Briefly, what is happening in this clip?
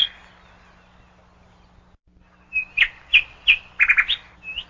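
A looped recording of bird chirps.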